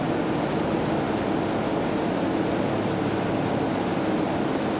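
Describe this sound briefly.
Steady rush of churning wake water and air streaming past a high-speed ferry running at speed, over the drone of its Caterpillar 3412E V12 diesel engines.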